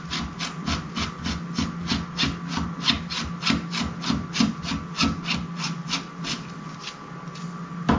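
Metal barrel nut being spun by hand onto the threaded end of an airgun barrel: a quick, faint run of light scraping ticks, about five a second, that stops near the end.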